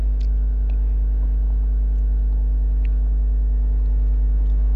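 Steady low electrical mains hum with a fainter steady tone above it, and a few faint light clicks scattered through it.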